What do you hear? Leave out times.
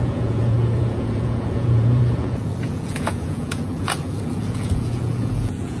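Supermarket background noise: a steady low hum and rumble.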